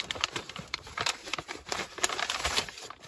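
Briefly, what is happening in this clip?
Packaging rustling and crackling in irregular short clicks as a replacement car radio unit is unwrapped and lifted out.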